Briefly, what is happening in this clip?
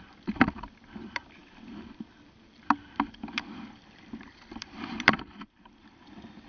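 Kayak paddling: double-bladed paddle strokes splashing in the water, with sharp clacks and knocks of the paddle against the plastic hull of a Lifetime sit-on-top kayak.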